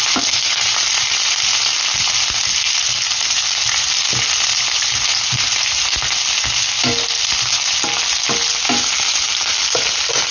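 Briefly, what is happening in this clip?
Onions, garlic and green pepper strips sizzling in oil in a nonstick frying pan, a steady hiss with scattered clicks as a wooden spatula stirs and knocks against the pan.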